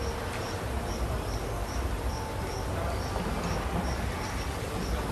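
A cricket chirping steadily, about two short high chirps a second, over a steady low rumble of outdoor background noise.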